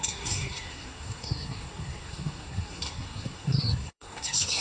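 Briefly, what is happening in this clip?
Scattered short bird chirps and calls over a low rumble.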